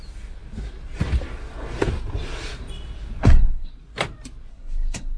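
Rustling and handling noises, then a car door shut with a heavy thud about three seconds in, followed by a few sharp clicks.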